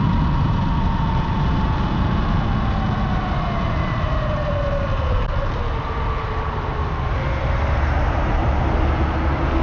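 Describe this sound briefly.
Sur Ron Light Bee electric dirt bike riding.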